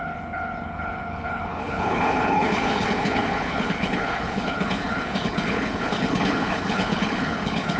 Changlin Rd., Douliu City - Next to the railway crossing
Next to the railway crossing, The train passes by, Traffic sound
Zoom H2n MS+XY